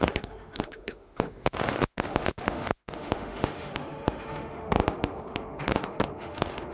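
Quick, irregular clicks and crackles of laptop keys and mouse being worked close to the microphone. The sound cuts out briefly twice, a little over one and a half and two and a half seconds in.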